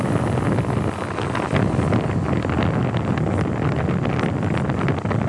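Loud wind buffeting the microphone of a moving vehicle on a rough dirt road, over a steady low rumble from the ride.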